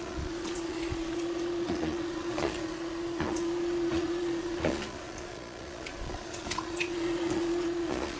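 Toilet cistern refilling after a flush, its fill valve giving a steady single-pitched hum over a faint hiss of running water, with a few light handling knocks.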